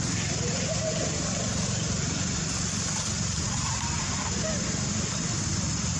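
Steady outdoor background noise with a few brief, faint squeaks from baby macaques, about half a second in and again about three and a half seconds in.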